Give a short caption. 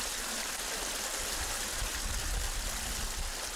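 Flood water from a burst water main rushing along the kerb and pouring through a roadside storm-drain grating.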